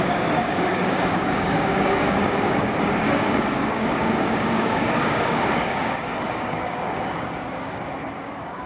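Light-rail tram moving off along the platform and passing close by: a loud rumble of steel wheels on rail with intermittent high-pitched wheel squeal, fading away from about five and a half seconds in as it leaves.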